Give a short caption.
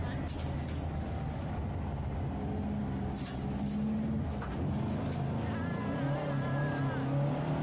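VW Baja Bug's air-cooled flat-four engine running under load, heard from inside the cabin, its note rising and falling with the throttle. Short rattles and knocks come through as the car goes over the rough dirt trail.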